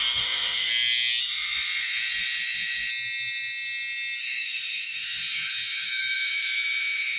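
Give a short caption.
Electric hair trimmer running with a steady high whine as it edges a hairline.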